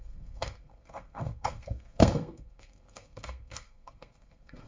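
Clear plastic wrap on a small cardboard box being snipped with scissors and peeled off by hand: a scatter of sharp snips and crinkles, the loudest a little past two seconds in.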